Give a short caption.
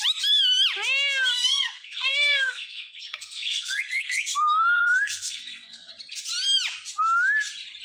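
Indian ringneck parakeet calling.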